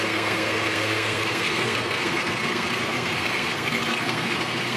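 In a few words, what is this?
blender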